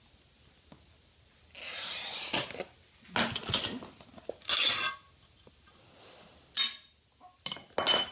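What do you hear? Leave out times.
A glass cutter wheel scoring a sheet of stained glass along an angle-copier guide.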